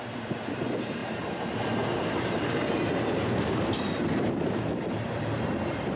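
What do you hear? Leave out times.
Diesel locomotives of a Union Pacific double-stack intermodal train sounding a multi-note air horn.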